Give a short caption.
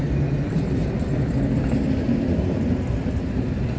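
Vintage passenger coaches of a steam-hauled museum train rolling slowly past, a steady rumble with wheels clicking over the rail joints.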